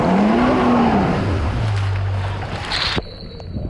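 Yamaha WaveRunner jet ski engine revving up and back down, then running steadily at a low idle. Rushing, splashing water runs under it and stops abruptly about three seconds in.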